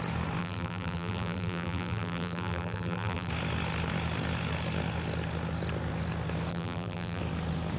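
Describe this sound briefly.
Crickets chirping in a steady, regular rhythm over the low steady hum of a distant taxiing gyroplane's engine.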